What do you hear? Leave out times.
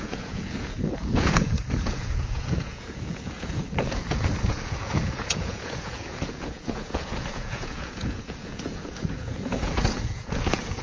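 Mountain bike ridden over a rough trail: tyres rumbling over dirt, roots and wooden features, with frequent knocks and rattles from the bike and wind buffeting the microphone.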